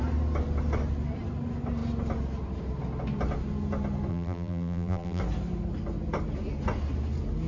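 Orion city bus heard from inside while under way, its engine running with a shifting note, with irregular sharp knocks about twice a second from the right side. The rider suspects the knocking comes from underneath the seat or from the wheel.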